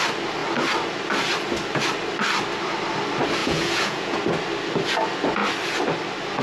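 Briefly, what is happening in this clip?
Metal drywall knife scraping joint compound across a plaster ceiling in many short, irregular strokes with small clicks of the blade, over a steady background hum.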